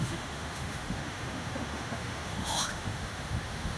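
Hands scraping and patting beach sand while shaping a sand sculpture, with a brief louder scrape about two and a half seconds in, over a steady rumble of wind and surf on the phone's microphone.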